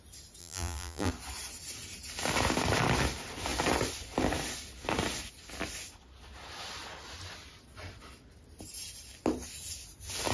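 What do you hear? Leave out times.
Hands crushing and crumbling clumps of dyed baking soda.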